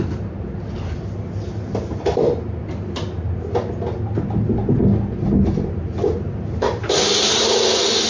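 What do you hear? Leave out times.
Meal preparation in a kitchen: scattered clicks and knocks of utensils and containers being handled.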